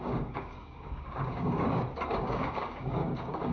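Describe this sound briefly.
Loose, weathered drywall joint tape being scraped and torn off a sheetrock ceiling seam.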